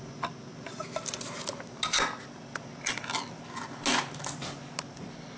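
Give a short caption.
Pull-tab lid of a steel soup can being pried up and peeled off: a few sharp metallic clicks and pops.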